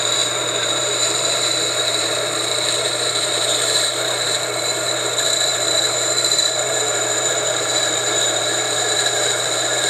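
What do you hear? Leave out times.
Electric motor running steadily with a low hum and a high whine, turning a shaft in an improvised lathe, while a hand-held tool scrapes against the spinning metal part in a continuous rasping hiss, slowly cutting it.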